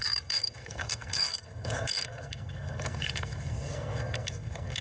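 Air ratchet run in three short bursts, each a hiss with a high whine, turning a socket on a seized diesel injector. Lighter tool clicks follow.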